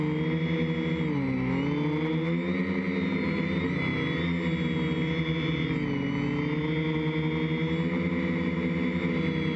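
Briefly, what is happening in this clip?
IRIS quadcopter's electric motors and propellers whining steadily, heard from its onboard camera.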